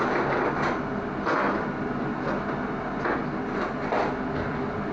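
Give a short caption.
Scattered knocks, clatters and short scrapes of kitchen utensils and dishes over a steady background hum.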